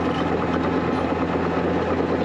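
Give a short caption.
Caterpillar 953 track loader running steadily with its diesel engine under load as the bucket pushes into a dirt pile.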